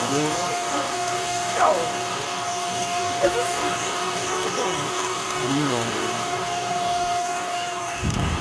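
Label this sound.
stand mixer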